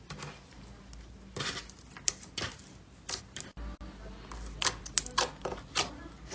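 Glossy slime being pressed and squeezed by hand, giving off irregular sharp clicks and pops as trapped air bursts.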